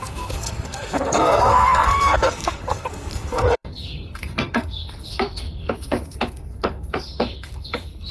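Hens clucking, with one loud, drawn-out squawk about one and a half seconds in. After a sudden break, a run of short sharp taps and high chirps as hens peck at a hanging red cabbage.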